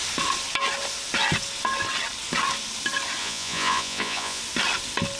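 Onion-and-spice masala sizzling in a large metal cooking pot while a steel spatula stirs it, scraping and knocking against the pot two to three times a second, some knocks leaving the pot ringing briefly.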